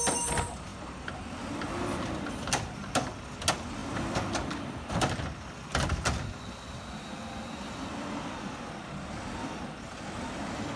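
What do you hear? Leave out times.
Mack front-loader garbage truck's diesel engine running.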